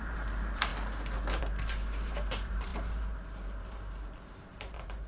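A plastic-coated sticker sheet crackling and crinkling as it is handled and flexed, in a few short sharp crackles, the loudest about a second in, over a low steady hum.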